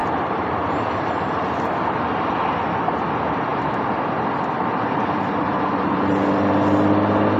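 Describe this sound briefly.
Steady outdoor road-traffic rush.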